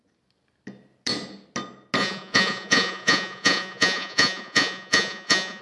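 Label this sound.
hammer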